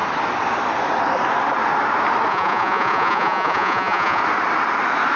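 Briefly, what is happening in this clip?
Steady road traffic noise from buses and cars crossing the bridge.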